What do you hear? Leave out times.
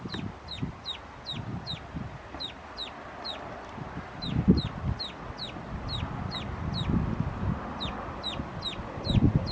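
Chickens next door.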